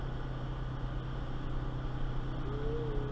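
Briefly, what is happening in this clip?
Ford Festiva's stock 63 hp four-cylinder engine running steadily in gear while towing a trailer, heard from inside the small car's cabin as a low, even drone with road noise.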